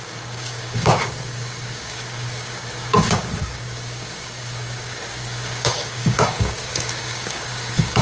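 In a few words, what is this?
cooking utensils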